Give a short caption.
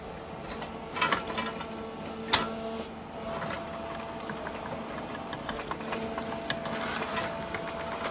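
Brokk 150 demolition robot's electric-driven hydraulic system running, with a whine whose tones switch on and off and shift as the arm and bucket are worked. A few sharp clicks or knocks.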